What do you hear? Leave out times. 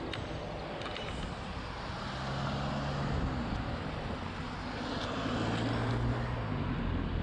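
Urban street traffic.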